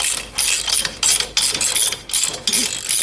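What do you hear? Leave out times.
Hand ratchet wrench clicking in rapid repeated strokes as cylinder head bolts are run down on a flathead V-twin motorcycle engine.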